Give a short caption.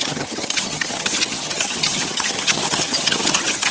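Indistinct chatter of a group on snowshoes, over a dense crackle and crunch of steps and poles in snow.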